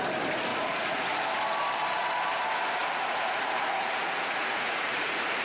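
Large convention-hall audience applauding steadily, with some voices calling out in the crowd.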